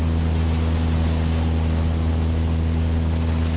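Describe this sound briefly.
Cessna 172 Skyhawk's piston engine and propeller running steadily in flight, heard from outside under the wing with wind rushing over the microphone.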